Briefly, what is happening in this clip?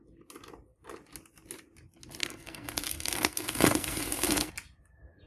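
Clear plastic wrapping crinkling as it is pulled off a vinyl LP sleeve, in two long crackly bursts.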